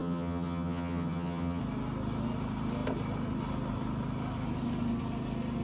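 A motor engine running steadily at idle, a constant low hum, with faint background voices.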